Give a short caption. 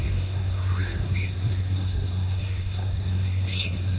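Outdoor garden ambience: birds chirping faintly and intermittently over a steady low hum, with a thin high insect-like tone throughout.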